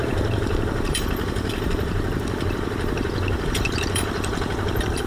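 Single-cylinder diesel engine of a Kubota ZT140 two-wheel walking tractor running steadily with a fast, even chugging, under way with a loaded trailer. A few light rattles can be heard over it.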